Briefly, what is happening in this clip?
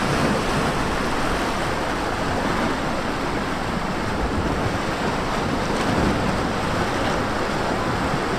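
Small sea waves washing and splashing against shoreline rocks: a steady, unbroken rush of surf.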